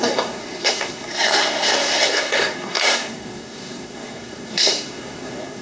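Yellow-bellied sliders splashing and knocking at the surface of their aquarium: a run of sharp taps and a short burst of splashing, the loudest tap about three seconds in and another near five seconds. A faint steady hum runs underneath.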